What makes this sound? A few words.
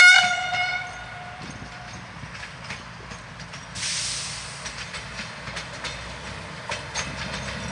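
train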